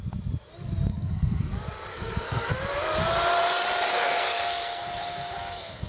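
A 1/5-scale RC snowmobile's 2500kv brushless electric motor whining as it accelerates, the pitch rising, then holding steady, then dropping near the end. The track hisses over snow-covered ice, loudest as the sled passes close about three and a half seconds in.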